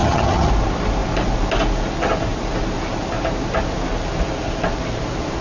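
Small screwdriver working the captive screws of a Toshiba Equium L40 laptop's plastic RAM cover: a scattering of light, irregular clicks of metal on screw and plastic as the screws are undone.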